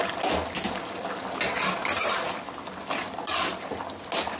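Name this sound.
spoon stirring pan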